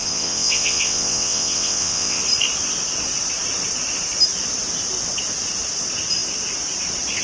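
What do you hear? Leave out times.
Steady high-pitched chorus of insects, with a few short chirps scattered through it.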